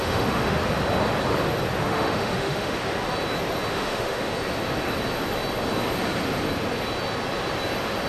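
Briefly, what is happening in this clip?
Twin-engine jet airliner's engines at takeoff power as it lifts off and climbs away: a steady broad rush with a faint high whine, slowly fading.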